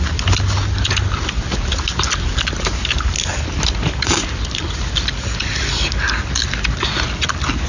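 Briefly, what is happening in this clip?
Close-up eating sounds: grilled clam shells clicking as they are picked apart by hand, and chewing, with many short sharp clicks scattered throughout.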